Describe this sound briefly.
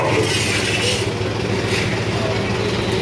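Dump truck's diesel engine idling steadily while shovels scrape and clink in asphalt mix at the tipped truck bed.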